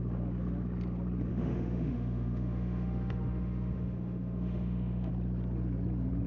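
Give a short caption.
Sport fishing boat's engine running with a steady low hum.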